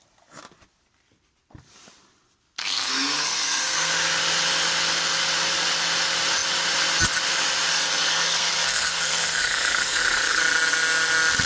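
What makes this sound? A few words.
power saw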